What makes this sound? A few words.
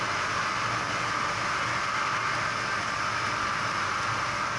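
motorcycle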